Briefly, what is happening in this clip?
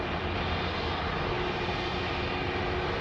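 Airbus A321's twin jet engines running at low taxi power as the airliner taxis past after landing: a steady rushing roar with a high whine.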